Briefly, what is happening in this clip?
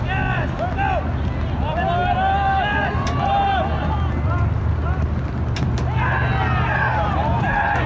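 Spectators and players shouting over one another during a soccer match.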